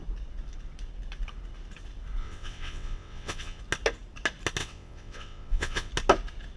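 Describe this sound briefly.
Paintball fire.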